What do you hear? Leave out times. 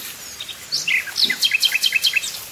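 Birds calling.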